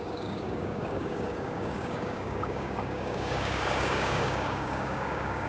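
Calm sea water lapping at the shore, with one small wave washing in louder about halfway through and then fading.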